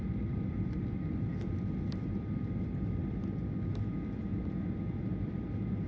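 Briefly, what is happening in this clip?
Steady cabin noise of a jet airliner descending on approach to land: a constant rush of engine and airflow noise with a few faint steady whining tones above it.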